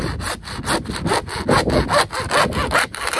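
Handsaw cutting through an orange plastic drain pipe with quick, even back-and-forth strokes. The sawing stops just before the end as the pipe is cut through.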